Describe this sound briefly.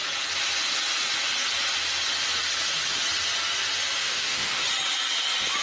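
Chicken pieces frying in hot oil in a karahi.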